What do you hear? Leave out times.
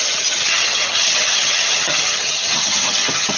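Glass noodles and vegetables in chili sauce sizzling in a frying pan as they are stirred with a wooden spatula.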